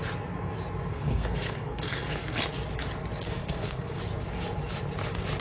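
Paper dollar bills rustling softly as a stack of banknotes is handled and spread out, with a few small crackles and clicks of paper.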